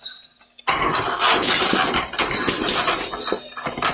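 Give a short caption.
Radio-controlled monster truck driving in short runs over loose Lego bricks on a wooden floor: its motor and gears whirring while plastic bricks clatter and scatter, with several brief stops between runs.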